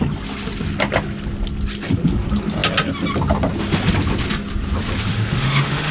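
A steady low motor hum on a sportfishing boat, mixed with wind and water noise, with a few short clicks and knocks.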